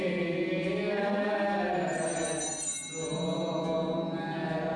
Cârțișoara, Romania - Sunday Mass
Sunday Mass at an Orthodox church in a small village. Recording made with a Zoom h2n.